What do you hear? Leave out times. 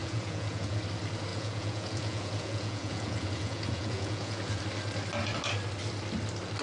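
Mutton pieces frying in a steel kadai, a steady sizzle as the last of the cooking liquid boils down.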